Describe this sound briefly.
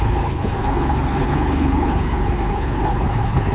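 Motorcycle riding along at a steady pace: the engine runs continuously under a steady low rumble of wind and road noise on the microphone, with a thin steady whine.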